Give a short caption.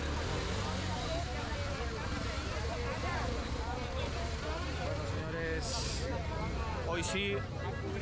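A large crowd shouting and talking over one another, with police motorcycle engines running low and steady as the bikes ride slowly through the crowd.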